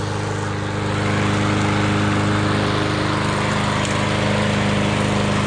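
Gas walk-behind lawn mower engine starting: it catches just after the start and then runs steadily.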